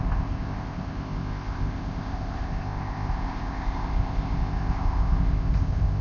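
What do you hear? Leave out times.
Steady low rumble of a car driving on city streets.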